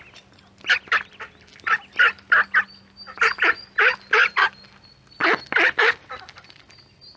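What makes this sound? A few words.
duck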